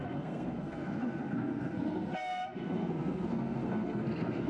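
Illuminated heritage tram passing close by, its steel wheels rumbling and clattering on the rails. About halfway through there is one brief, high-pitched tone.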